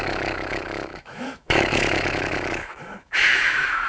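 A man imitating an old aeroplane with his mouth: three breathy whooshes with a low rumble, each starting suddenly and fading; the last one falls in pitch.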